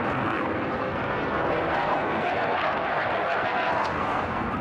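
Blue Angels F/A-18 Hornet jets making a loud, steady jet roar as they fly past overhead, with a faint pitch that drifts within the roar.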